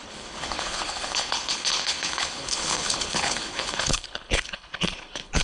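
Airsoft gun firing single shots: four sharp cracks about half a second apart in the last two seconds, after a stretch of light crackling from brush.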